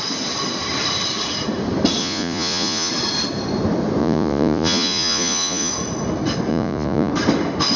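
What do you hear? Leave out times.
Class 455 electric multiple unit's wheels squealing high on the rails in several bouts, over the low rumble of the train running.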